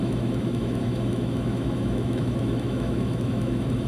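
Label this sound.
vehicle rumble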